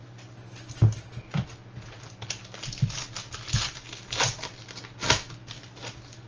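Clear plastic card wrapper crinkling and crackling as it is pulled off a baseball card by hand. A few sharp handling knocks come in the first seconds.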